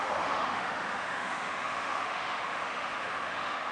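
Jet engines of a twin-engine Airbus A320-family airliner at takeoff power as it lifts off: a steady, broad roar that slowly fades.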